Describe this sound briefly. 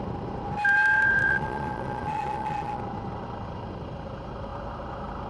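Cessna 172 touching down and rolling out after a power-off landing: steady cockpit noise of the engine at idle and rushing air.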